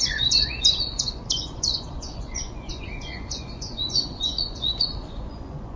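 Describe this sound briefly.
Songbirds singing.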